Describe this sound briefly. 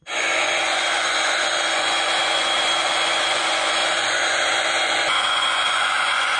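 Handheld electric air pump running steadily as it inflates a vinyl inflatable coffin, a continuous blowing hiss over a constant motor hum.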